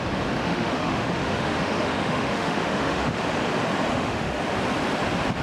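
Surf breaking on the shore, a steady rushing noise, with wind buffeting the microphone.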